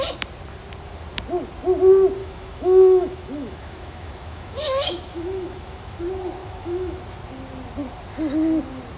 Soundscapes > Nature
Owls multiple 08/04/2023
Sound of owls next door
great-horn-owls, owls, birds